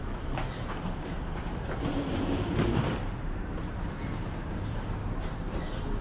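Airport moving walkway running with a steady mechanical rumble and light clacking from its moving pallets, swelling briefly about one and a half to two and a half seconds in.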